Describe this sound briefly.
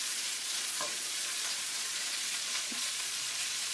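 Onion, red bell pepper and grated garlic sautéing in oil in an enamelled pan: a steady sizzle, with a wooden spoon stirring through the vegetables and knocking against the pan a few times.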